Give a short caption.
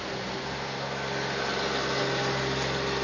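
Heavy diesel work machine running and moving, its engine note changing in steps.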